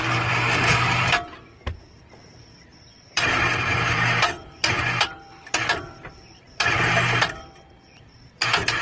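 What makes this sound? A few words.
electric hoist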